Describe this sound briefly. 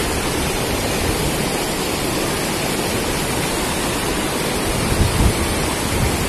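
Waterfall water rushing and splashing down over rocks.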